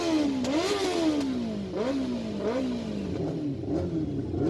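Superbike engine being revved in a series of throttle blips: each rev jumps up quickly and falls back slowly, about three big ones in the first three seconds and several smaller ones after.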